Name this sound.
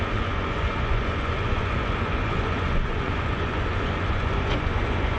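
tractor engine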